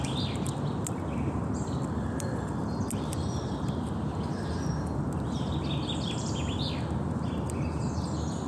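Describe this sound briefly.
Small birds chirp and sing in short repeated phrases over a steady outdoor hiss. About a dozen sharp, scattered cracks come from a red squirrel biting open pine nut shells.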